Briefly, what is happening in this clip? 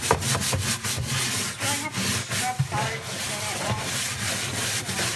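Bristle scrub brush scrubbing the wet floor of a plastic litter box, in quick back-and-forth strokes, working baking soda and vinegar against stubborn urine stains.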